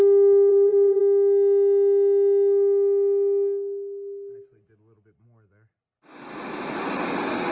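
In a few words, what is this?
speaker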